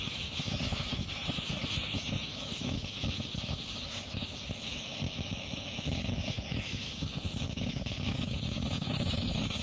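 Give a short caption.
Small oxygen-fed PMMA (acrylic) hybrid rocket motor with a converging-diverging de Laval nozzle, firing steadily: a continuous loud hissing rush of the exhaust jet.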